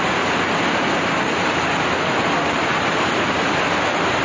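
Water pouring from a large pipe into a tiled pool, churning and foaming in a steady rush: the flooding of a tank-crew underwater-escape training simulator.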